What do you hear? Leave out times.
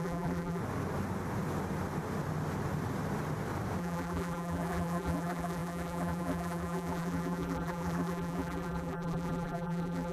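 Boat's engine droning steadily with a low hum, under a continuous rush of churning water and wind.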